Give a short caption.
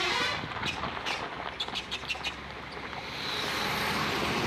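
Motorcycle riding down a winding hill road with wind noise on the microphone.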